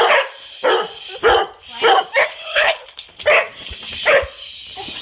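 Excited dog barking: a rapid, irregular string of about eight sharp barks that stops after about four and a half seconds.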